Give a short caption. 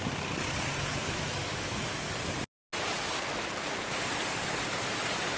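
Floodwater rushing and splashing as vehicles drive through it across a flooded road, a steady wash of water noise with a low hum underneath.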